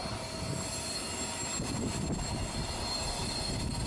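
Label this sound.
electric train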